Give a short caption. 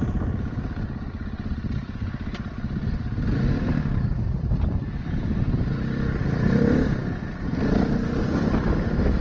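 Vehicle engine running on a rough mountain trail, its pitch shifting with changing load.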